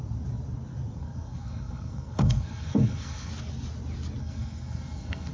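Bluegill set down on a plastic cutting board: two thumps about half a second apart, a little over two seconds in.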